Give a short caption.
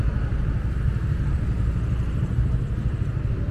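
City street traffic: vehicle engines running and passing in a steady rumble.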